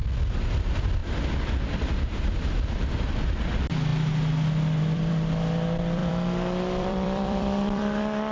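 Car engine and rushing road noise, then an abrupt change about three and a half seconds in to a steady engine note that rises slowly in pitch as the car gathers speed gently.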